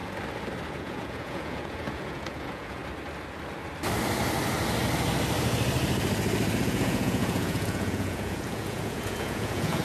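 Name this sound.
rain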